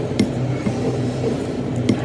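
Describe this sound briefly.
Spatula stirring and folding a soft flour dough in a glass mixing bowl, knocking against the glass with four sharp clinks, over a steady low hum.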